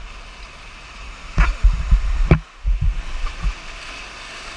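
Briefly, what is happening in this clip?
River rapids rushing past an inflatable raft, heard from a camera at the bow with water and spray on the microphone.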